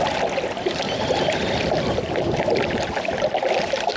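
Small waves lapping and slapping against the hull of a small skiff, a string of irregular little splashes over a steady wash of water.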